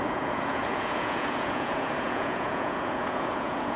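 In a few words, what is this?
ship engine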